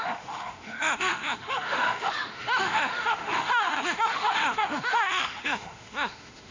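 Baboons giving rapid, repeated shrill screams and lower grunting calls that overlap throughout, the distress and alarm of a troop with a leopard attacking one of its members.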